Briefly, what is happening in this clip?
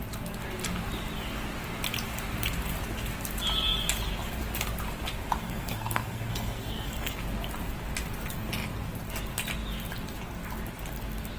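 Mouth sounds of eating ripe palmyra palm (tala) fruit: wet sucking, biting and chewing of the fibrous pulp, with many small smacks and clicks.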